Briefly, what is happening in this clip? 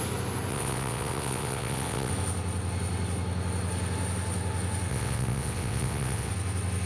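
EMD SD40-2 diesel-electric locomotives, turbocharged 16-cylinder EMD 645 engines, running as the consist moves slowly through the yard.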